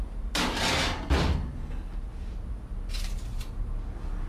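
Gas stove's oven door being shut: a scraping slide, then a loud bang about a second in. A softer scrape follows about three seconds in.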